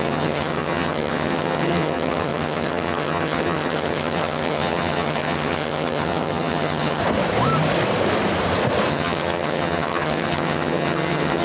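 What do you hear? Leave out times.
Powerboats running through choppy inlet water: rushing wash and breaking waves over a steady engine drone, with wind buffeting the microphone.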